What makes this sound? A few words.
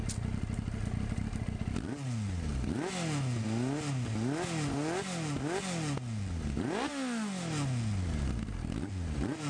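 motorcycle engine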